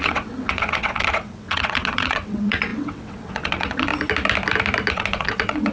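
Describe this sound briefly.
Tokyo60 mechanical keyboard with Zaku switches being typed on: a few separate keystrokes.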